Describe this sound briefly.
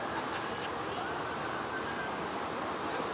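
Steady wash of wind and stirred-up sea water, with a faint murmur of distant voices.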